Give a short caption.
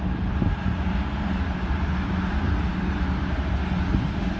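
2M62 twin-section diesel locomotive's two-stroke twelve-cylinder engines running under load as it hauls a freight train, a steady low drone heard from a distance.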